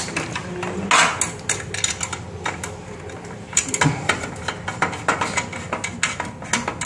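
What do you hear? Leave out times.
Irregular light clicks, taps and a few sharper knocks of small hard parts being handled while a consumer unit (breaker box) is assembled and wired.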